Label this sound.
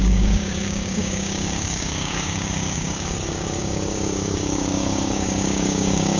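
brush cutter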